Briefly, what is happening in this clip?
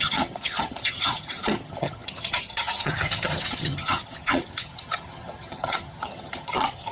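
Hard ice cubes crunched and cracked close to the microphone.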